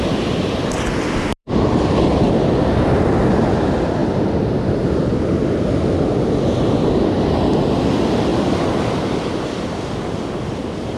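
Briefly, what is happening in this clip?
Ocean surf breaking and washing up the beach in slow swells.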